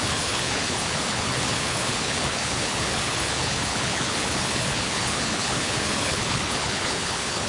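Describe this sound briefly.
Steady hiss of rain falling around the campsite.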